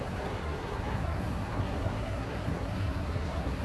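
Steady city street background noise, mostly a low traffic rumble.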